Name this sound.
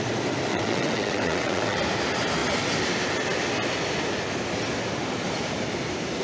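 freight train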